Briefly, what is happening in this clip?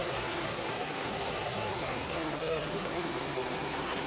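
Steady machinery hum: several held tones over a constant loud hiss, with no breaks.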